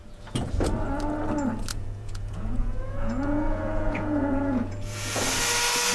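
Dairy cow mooing: about three low, drawn-out calls, with a few sharp knocks among them. About four and a half seconds in, an electric grinder used for hoof trimming starts running with a steady whine and hiss.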